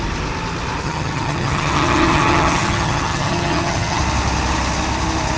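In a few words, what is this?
engine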